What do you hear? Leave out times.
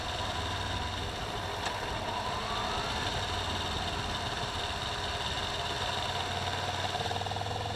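Steady car cabin noise while driving: engine running and tyre and road noise, at an even level with no sudden events.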